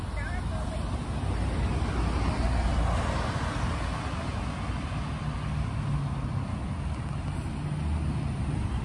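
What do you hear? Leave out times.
Road traffic: a steady rumble of cars on the street beside the sidewalk.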